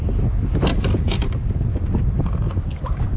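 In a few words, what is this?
wind noise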